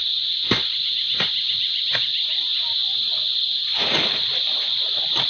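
Steady high-pitched chorus of insects trilling, with regular sharp clicks about every two-thirds of a second. About three and a half seconds in, a brief rustle of a plastic bag being grabbed.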